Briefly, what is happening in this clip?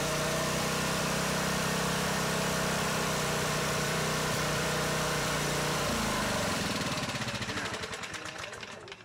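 Small single-cylinder air-cooled engine running loudly and steadily on vapour drawn from a GEET bubbler and reactor fuel processor.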